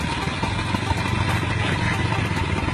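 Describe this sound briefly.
Sport motorcycle engine running at low revs.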